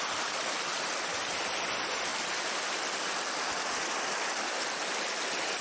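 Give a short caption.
Water rushing over a beaver dam, spilling through the sticks in a row of small cascades: a steady, even rush.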